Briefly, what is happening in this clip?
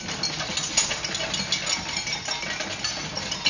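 Foley made with kitchen tools.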